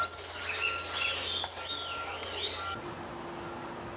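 Birds chirping and whistling, a quick run of short rising and falling calls, for about three seconds. Then the sound changes suddenly to a quieter steady low hum.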